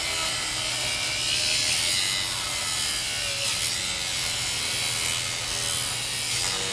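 Angle grinder with a thin cutoff disc cutting through the steel wall of an oxygen-tank cylinder: a steady, hissing grind with a faint motor whine that wavers in pitch as the disc is loaded in the cut.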